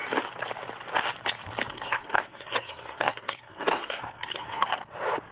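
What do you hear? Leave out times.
Close-miked crunching and chewing of ice coated in matcha and milk powder: a dense, irregular run of sharp cracks and crackles.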